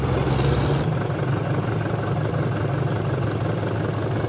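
Centrifugal casting machine running: a large steel mould spinning on its rollers with a steady mechanical hum and rumble. The sound changes abruptly about a second in, losing some of its high hiss.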